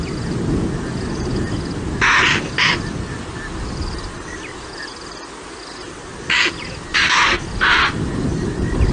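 Impala alarm snorts: five short, sharp blows, two about two seconds in and three more near the end. They are the herd's warning call at approaching predators.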